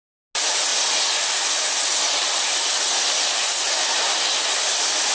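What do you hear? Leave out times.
Container freight train of flat wagons passing close by at speed: a loud, steady noise of wheels running on the rails and wagons rushing past.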